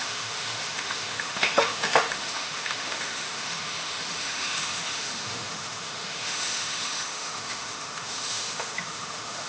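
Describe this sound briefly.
Chicken curry bubbling and sizzling in a non-stick wok.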